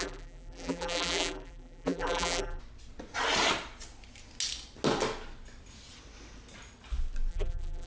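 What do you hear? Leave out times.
Shrink-wrapped cardboard hobby boxes being slid and rubbed against one another and the table.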